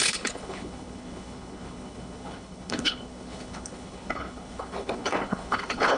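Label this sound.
hand tools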